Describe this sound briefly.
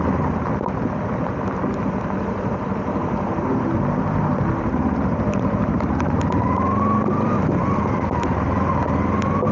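Kawasaki KLE 250 motorcycle riding in heavy rain: the engine runs under a steady wash of rain and road noise.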